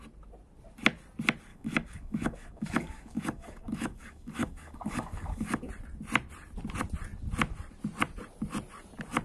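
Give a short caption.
Kitchen knife chopping carrot slices into thin strips on a wooden cutting board.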